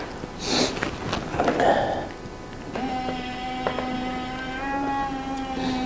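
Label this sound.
electric motor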